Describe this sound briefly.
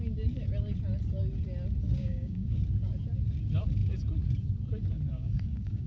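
Steady low rumble of a car's road and engine noise heard from inside the moving cabin.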